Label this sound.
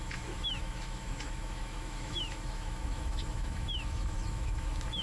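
bird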